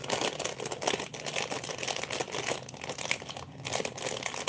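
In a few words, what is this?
plastic bag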